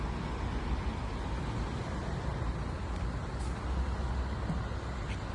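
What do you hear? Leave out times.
Street traffic noise: cars passing on a multi-lane road, a steady low rumble of tyres and engines.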